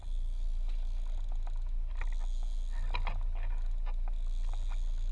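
Steady low rumble aboard a small fishing boat, with scattered light clicks and rattles from the fishing gear.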